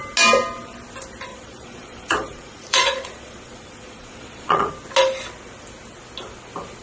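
A metal kitchen utensil knocking and clinking against a pot now and then while cooked beef chunks are lifted out of the broth: several sharp clinks at uneven intervals, some ringing briefly.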